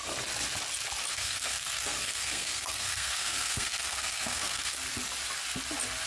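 Steady sizzle as boiled banana flower and potato are tipped into hot fried spice paste in a kadai, with a few light clicks and scrapes of the steel plate and spatula against the pan.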